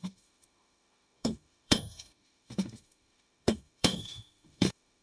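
A hammer striking a steel letter punch to stamp a maker's name into a steel plane iron resting on a steel block: about nine sharp metallic clinks with a brief ring, coming unevenly and often in pairs.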